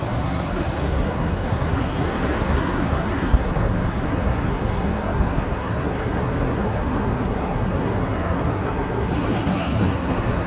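Steady rushing road and wind noise of a moving vehicle, with a few high, steady tones near the end.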